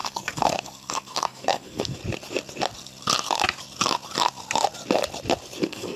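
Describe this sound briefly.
Close-miked biting and chewing of baked clay pipes, with many sharp, dense crunches as the clay cracks between the teeth.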